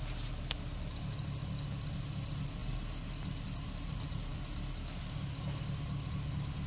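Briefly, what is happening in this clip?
A 1967 Chevrolet Camaro's engine idling.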